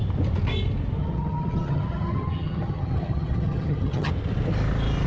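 Motor vehicle on the move: a steady, loud low rumble.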